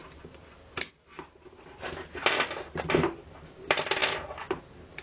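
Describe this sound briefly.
Hard plastic parts of a clamp mount and its jointed flexible arm being handled and fitted together: irregular bursts of clicking and clattering.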